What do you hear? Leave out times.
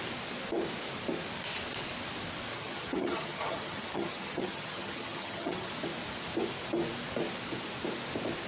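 Fork clicking and scraping against a plastic tub while stirring a thick mix of rice flour, flour and water.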